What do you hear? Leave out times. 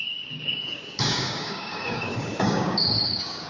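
A volleyball smacks hands and floor in an echoing gym, with several sharp slaps amid general hall noise.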